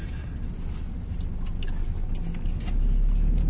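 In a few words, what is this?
car interior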